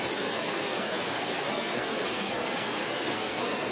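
Steady rushing of flowing river water, an even hiss with no distinct events.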